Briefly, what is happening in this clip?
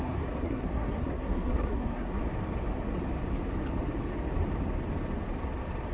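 Jet engines of a twin-engine widebody airliner climbing away after takeoff, a steady low rumble that slowly fades as it gains distance.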